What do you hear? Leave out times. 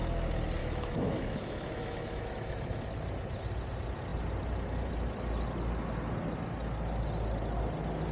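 A vehicle engine running with a steady low rumble.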